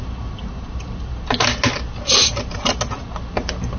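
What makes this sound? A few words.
laptop cover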